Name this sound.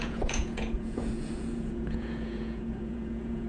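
metal clinking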